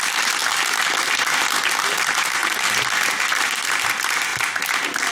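A small audience applauding, the clapping thinning out and fading near the end.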